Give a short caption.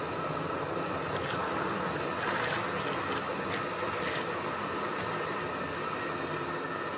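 Electric countertop blender running steadily at an even speed, its jar full of thick flan batter.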